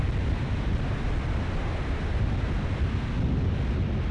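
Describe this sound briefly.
Heavy wind buffeting on an action camera's built-in microphone on a moving motorcycle, a steady low rumble, with the 1997 Honda VFR750F's V4 engine running faintly underneath.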